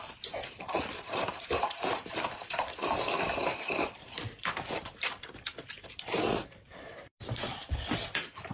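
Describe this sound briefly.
Two people slurping and chewing noodles, with noisy breaths between mouthfuls.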